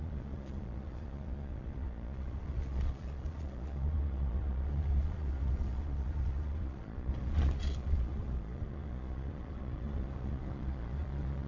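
Car cabin noise heard from inside a moving car: a steady low rumble of engine and road. There is a short louder noise about seven and a half seconds in.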